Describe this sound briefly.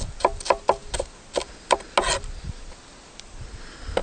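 A kitchen knife mincing red onion on a plastic cutting board.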